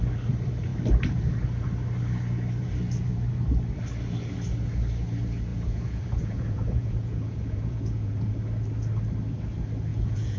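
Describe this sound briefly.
A car's engine and tyre noise heard from inside the cabin while driving down a mountain road: a steady low drone.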